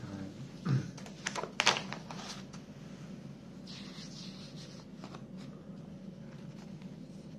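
Glossy magazine pages being turned and smoothed flat by hand: a cluster of sharp paper rustles and slaps about half a second in, then a softer sliding swish of a page about three and a half seconds in.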